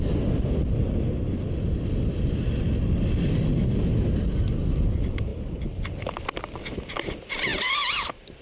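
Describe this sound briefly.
Wind rushing over a helmet-mounted GoPro's microphone as a paraglider flies a low approach over a field.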